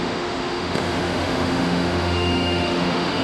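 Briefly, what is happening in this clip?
CAF-built São Paulo Metro H-series train standing at the platform with its doors open, its onboard equipment giving a steady hum over the station noise.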